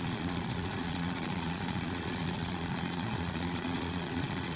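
Engine of a modified pulling tractor running loud and steady.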